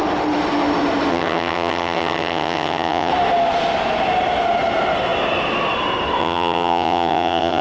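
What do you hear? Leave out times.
Toei 10-300 series subway train pulling into the station and braking, running over the rails, its motor whine falling steadily in pitch as it slows.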